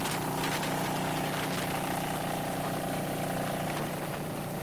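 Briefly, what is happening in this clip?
Motorcycle engine running steadily at highway speed, heard from a moving bike with wind rushing over the microphone.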